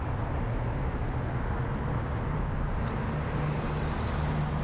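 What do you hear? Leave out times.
Steady city street traffic noise heard from a moving vehicle: a continuous low rumble of engines and tyres, with several vehicles passing by.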